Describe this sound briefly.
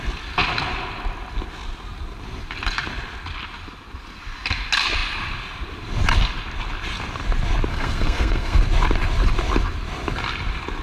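Ice hockey skate blades scraping and carving on the ice as a skater strides, with a handful of sharp clacks of a hockey stick and puck scattered through. Low rumble from wind and movement on a body-worn camera microphone comes and goes, strongest in two stretches.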